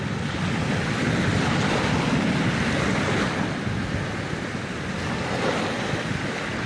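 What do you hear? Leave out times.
Small waves breaking and washing up over a sandy shore.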